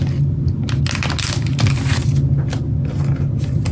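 Trading cards handled and set down on a table: light rustling and a few short clicks, bunched about a second to two seconds in, the loudest about one and a half seconds in.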